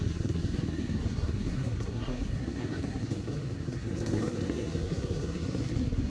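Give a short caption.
Kawasaki KLX300R single-cylinder four-stroke dirt bike engine running steadily at low trail speed, close to the microphone.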